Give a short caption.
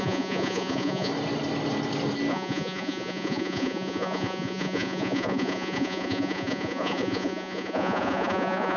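Tap water running into a kitchen sink, with a steady hum and a few sharp knife taps on a plastic cutting board as raw chicken is trimmed.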